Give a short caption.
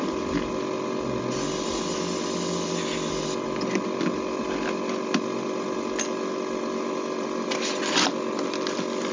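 Sandblasting in a home-made blast cabinet.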